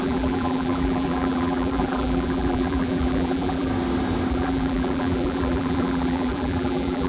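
Steady machine hum with a constant low tone over a soft even hiss, and a faint click just after the start.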